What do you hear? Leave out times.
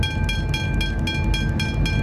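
Westinghouse hybrid level-crossing bell ringing in rapid, even strokes while the crossing is active.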